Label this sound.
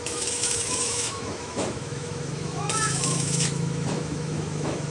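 arc welder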